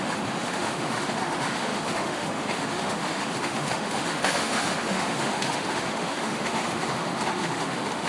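Steady trickling and lapping of swimming-pool water, stirred by a swimmer moving through it with a child on his back.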